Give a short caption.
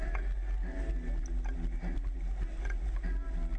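Wind rumble on the microphone and water rushing along the hull of an O'Day 25 sailboat sailing fast and heeled over.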